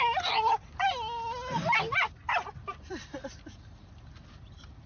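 Boxer dog whining in high, wavering cries, with a couple of sharp barks about two seconds in, then shorter yelps that die away. A steady low rumble runs underneath.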